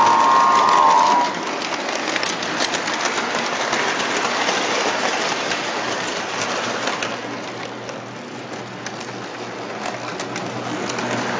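Large-scale model train rolling along its track, a steady rattling rumble with quick clicks from the wheels and rail joints, picked up by a phone riding on one of the cars. A held whistle-like tone sounds at the start and stops about one and a half seconds in.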